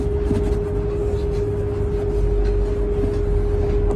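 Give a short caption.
A steady hum held at one pitch, over the faint rubbing of fingers working mink oil into the leather of a boot upper.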